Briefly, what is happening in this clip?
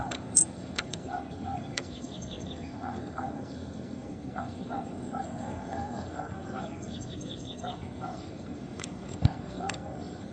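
Female bananaquit calling.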